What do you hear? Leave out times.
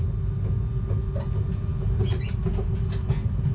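Z 20500 double-deck electric train running, heard from the cab.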